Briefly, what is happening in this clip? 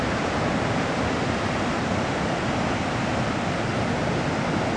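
Steady, unbroken rushing of the Horseshoe Falls at Niagara, a thick wash of falling water with no distinct events.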